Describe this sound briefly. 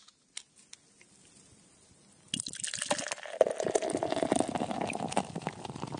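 A few sharp clicks.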